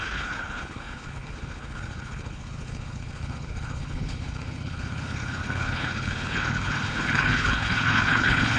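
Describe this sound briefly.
1982 Yamaha Virago 920's V-twin engine running under way.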